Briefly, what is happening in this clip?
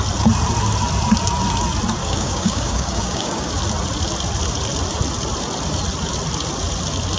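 Small trickle of water splashing steadily down over rocks, with a few faint clicks here and there.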